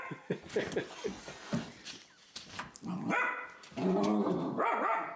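Husky puppy barking and growling while play-fighting with a cat: a few short sharp barks, then two longer drawn-out calls about three and four seconds in.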